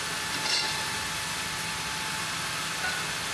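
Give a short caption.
Large log band saw running steadily and cutting through a monkeypod (rain tree) log, a continuous mechanical hum and hiss of blade and wood.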